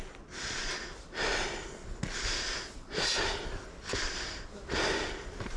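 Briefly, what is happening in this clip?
Hard, heavy breathing of a hiker climbing steep stone steps.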